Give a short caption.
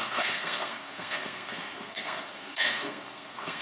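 A metal spatula scraping and clinking against an aluminium kadai as a thick bottle gourd and prawn curry is stirred, in many short, irregular scrapes and knocks.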